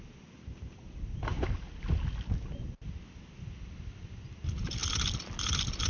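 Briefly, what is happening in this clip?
Dull knocks and handling sounds on a boat deck.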